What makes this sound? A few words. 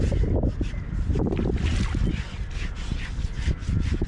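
scrubbing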